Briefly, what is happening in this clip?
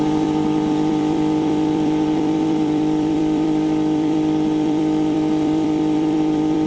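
MH-1 helicopter running on the ground with its main rotor turning.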